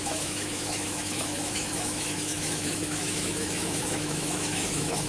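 Steady hiss of water boiling under a steamer pot, with a faint low hum. A couple of faint knife taps on the plastic tray come near the end.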